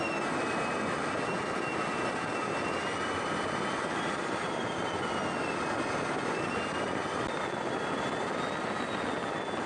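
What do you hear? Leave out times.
Jet engine noise in flight, steady.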